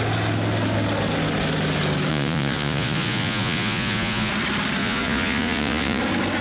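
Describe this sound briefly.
Piston engines of a B-25 bomber, a P-51 Mustang and a Spitfire flying over in formation: a steady propeller drone that slowly shifts in pitch as they pass.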